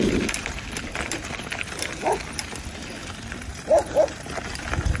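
Dogs barking: one short bark about one and a half seconds in, then two in quick succession a couple of seconds later, over light ticking and rattling from bicycles on the move.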